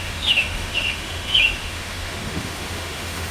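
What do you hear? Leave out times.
Wind buffeting the microphone over open water, a steady rumble and hiss.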